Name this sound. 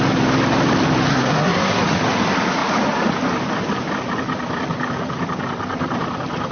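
boat motor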